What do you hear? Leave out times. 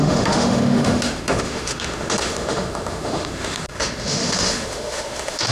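Skateboard wheels rolling over rough asphalt, broken again and again by sharp pops and clacks of the wooden deck as tricks are popped and landed.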